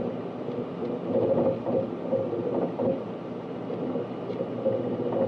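Synology DS1821+ eight-bay NAS running: a steady hum from its cooling fans and drives, with irregular flurries of hard-drive seek chatter coming and going.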